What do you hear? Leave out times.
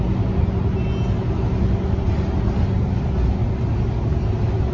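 Scania K230UB bus's five-cylinder diesel engine running with the bus under way, heard from inside the passenger saloon: a steady low drone over road noise.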